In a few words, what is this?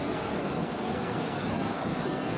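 torch and wire brush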